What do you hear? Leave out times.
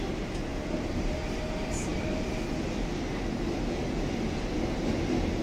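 Inside a Rusich (81-740/741) articulated metro carriage while the train runs between stations: steady running noise from the wheels and running gear.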